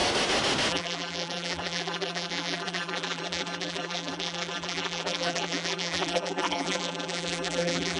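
Spirit box (ITC radio-sweep device) played through a small external speaker: radio static chopped into a rapid, even stutter as it scans station after station. It follows a burst of dense hiss that cuts off about half a second in. Brief snatches of voice come through near the end.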